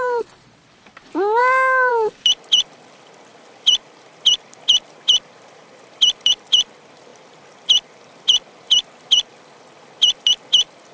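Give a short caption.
Kittens meowing.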